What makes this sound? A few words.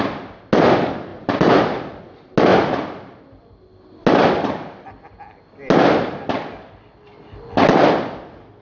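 fireworks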